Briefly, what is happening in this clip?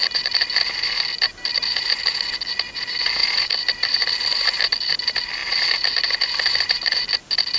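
Cyclic servos of a 450-size flybarless RC helicopter buzzing and whining as they drive the swashplate in the gyro's corrective movement, with rapid ticking and a wavering level.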